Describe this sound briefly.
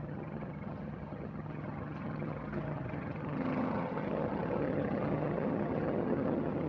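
Off-road dirt bike and ATV engines running and revving, the engine note rising and falling with the throttle.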